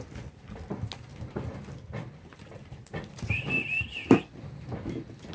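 American Bully puppies rough-playing: short low growls and grunts with scuffling and clicking on the floor. About three seconds in, a high squeal lasts almost a second, then ends in a sharp thump, the loudest sound.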